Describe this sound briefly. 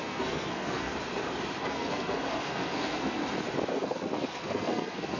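Freight train cars rolling past at close range: a steady rumble of steel wheels on the rails.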